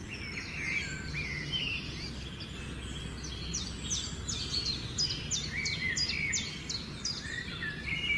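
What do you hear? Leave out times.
Birds chirping, with short calls and fast trills of rapidly repeated notes, over a steady low hum.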